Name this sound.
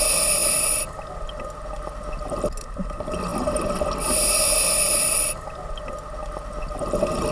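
scuba regulator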